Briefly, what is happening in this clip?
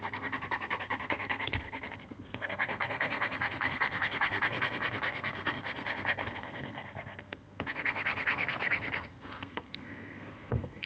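Hand lino-cutting tool gouging through a linoleum block, a fine rasping scratch in several long strokes with short pauses between them.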